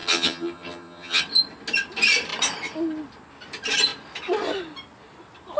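Irregular clinks and rattles from the chain-hung handles of a playground overhead ladder as a child swings along them. Near the end a loud voice rises and falls in pitch, like a squeal or giggle.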